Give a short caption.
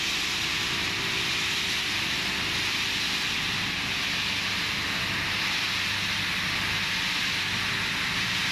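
Hard-plastic washing line machinery running steadily: a loud, even drone of electric motors with a low hum under a strong hiss.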